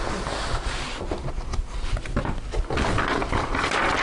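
Rustling and crinkling of a large diamond painting canvas as it is handled and laid flat, with scattered light clicks that grow busier in the last second and a half.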